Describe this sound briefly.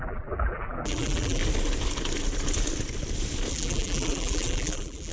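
Mountain bike rolling downhill over a loose rocky trail: tyres crunching over gravel and stones, the bike rattling and clicking, with a low rumble of wind on the microphone.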